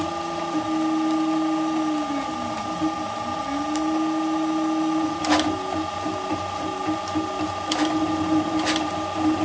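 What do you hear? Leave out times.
Prusa MK4 3D printer running a print at 30 mm/s: the stepper motors whine at a pitch that glides up and down as the print head changes speed, over a few steady tones.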